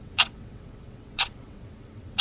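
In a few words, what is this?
clock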